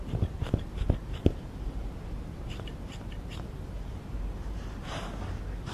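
Hair-cutting scissors snipping close to the microphone in a role-played haircut: four crisp snips in the first second and a half, then a few fainter clicks, and two soft breathy rushes near the end.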